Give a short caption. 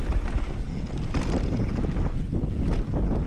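Wind buffeting the action camera's microphone as a mountain bike descends a dirt and gravel trail, with the low rumble of the tyres and frequent clattering knocks from the bike going over rough ground.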